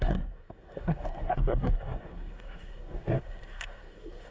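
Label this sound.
scuba bubbles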